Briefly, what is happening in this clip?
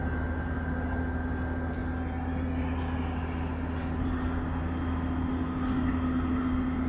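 Steady machinery hum with a low drone and a few steady tones.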